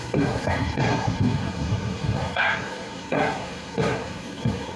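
Meat cleaver chopping beef on a wooden log block: about seven sharp, irregularly spaced chops. One, about two and a half seconds in, has a brief metallic ring.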